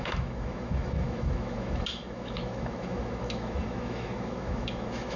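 Eating sounds at a table: chewing, with scattered small clicks and taps from handling takeout food and a dipping-sauce cup, over a faint steady hum.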